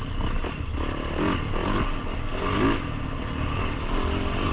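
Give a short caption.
Dirt bike engine revving up and dropping off again and again as the bike is ridden over a rough trail.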